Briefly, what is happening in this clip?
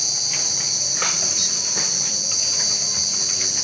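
Steady, high-pitched chorus of night insects chirring without a break.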